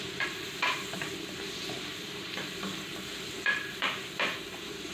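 Onions sizzling as they sauté in a frying pan, with a stirring spoon scraping and clicking against the pan in quick strokes: a few in the first second and a cluster of three near the end.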